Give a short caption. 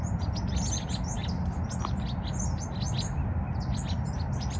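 Many small birds chirping together in a dense, continuous chorus.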